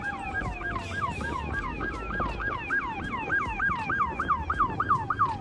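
Police car siren wailing in a slow falling sweep, then switching about a second in to a fast yelp of about four rise-and-fall sweeps a second.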